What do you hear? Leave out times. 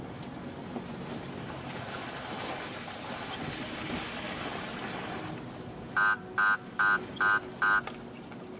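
A 4x4 running over an off-road track with steady engine and tyre noise.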